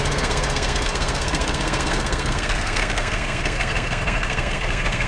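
An engine running steadily close by, with a fast, even beat.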